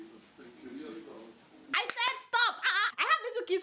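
Speech only: faint, low voices for the first half, then a loud voice from about two seconds in.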